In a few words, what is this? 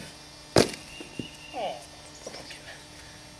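pumpkin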